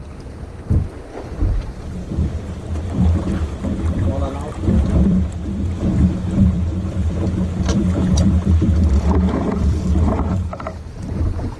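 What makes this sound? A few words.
wind and water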